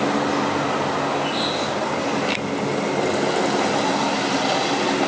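Helicopter circling high overhead, a steady rotor and engine drone, with one sharp click about two seconds in.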